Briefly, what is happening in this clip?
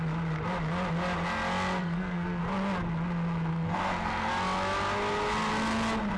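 Simca 1000 rally car's rear-mounted four-cylinder engine running hard, heard from inside the cabin, its revs climbing and dropping again and again through gear changes and bends.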